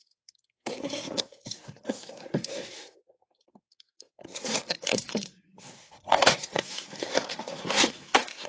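Box cutter slitting packing tape on a cardboard box, with crackling tearing tape and scraping cardboard in short bursts. Near the end the box is pulled open with louder, more continuous tearing and rustling.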